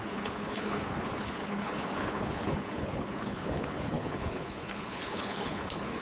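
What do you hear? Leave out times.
Steady rumbling noise of wind buffeting the microphone, with a few faint clicks.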